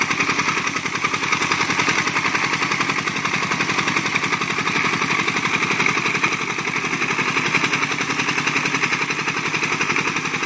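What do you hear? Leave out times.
Single-cylinder diesel engine of a homemade công nông tractor-cart, chugging steadily with rapid, even exhaust beats as it pulls a trailer load of logs up a steep slope.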